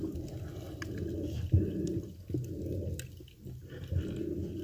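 Muffled underwater water noise picked up by a submerged camera while the swimmer moves, a low churning that swells and fades, loudest nearly two seconds in, with a few faint sharp clicks.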